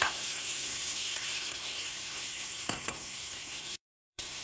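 Onion, garlic, ginger and tomatoes sizzling steadily in hot oil in a frying pan as they are stirred, with a couple of sharp clicks of the utensil against the pan. The sound cuts out briefly near the end.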